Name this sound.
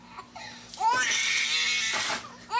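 child voice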